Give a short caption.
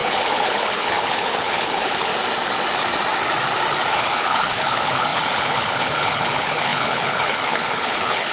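Dong Cheng DMQ65 corded jigsaw running steadily as it cuts through a wooden board.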